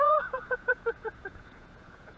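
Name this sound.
vocal call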